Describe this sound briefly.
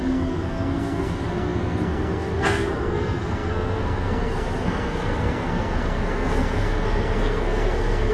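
Tokyo Metro 02 series subway car's running sound heard from inside the car.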